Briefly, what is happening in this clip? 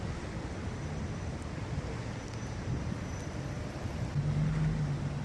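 Steady traffic noise from cars driving along a snow-covered city street.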